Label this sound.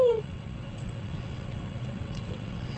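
shout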